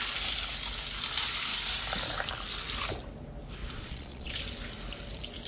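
Water pours in a steady stream onto urad dal, chana dal and raw rice in a bowl and stops about three seconds in. Then comes quieter swishing as a hand rubs the grains in the water to wash them.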